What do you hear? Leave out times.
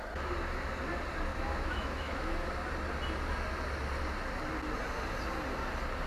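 Steady street traffic noise from the road below, a constant haze of passing cars and buses with a strong low rumble.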